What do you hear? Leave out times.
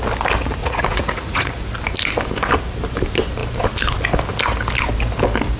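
Close-miked chewing of soft, chewy injeolmi rice cake with a cream cheese filling: irregular wet, sticky mouth sounds and small clicks as the cake is bitten and chewed.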